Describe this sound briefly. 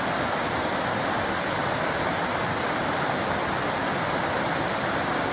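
Rain-swollen forest creek rushing and cascading over rocks, a steady full rush of white water.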